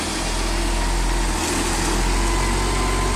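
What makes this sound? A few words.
tractor engine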